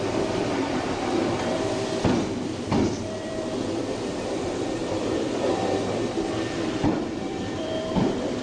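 JR 103 series 1500 electric train rolling slowly into the platform. The steady running noise carries brief whining tones, and the wheels knock sharply over rail joints four times.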